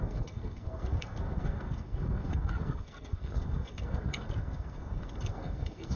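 Hoes chopping and scraping into dry, stony ground: a loose series of short knocks and clicks over a heavy low rumble.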